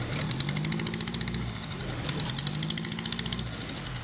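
Honda Jazz engine running at idle in the open engine bay, with a rapid ticking that comes in bursts about every two seconds.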